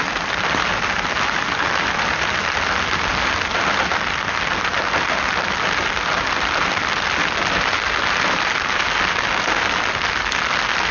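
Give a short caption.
Light rain falling steadily on an umbrella, an even hiss with a few sharper drop ticks now and then.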